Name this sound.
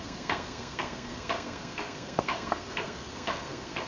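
clock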